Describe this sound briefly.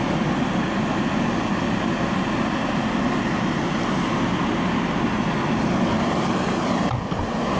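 An electric fan running steadily, a continuous whoosh.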